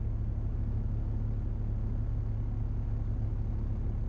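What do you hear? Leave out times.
Tecnam P2002JF's Rotax 912 engine and propeller running steadily at takeoff power, heard inside the cockpit through the takeoff roll and lift-off.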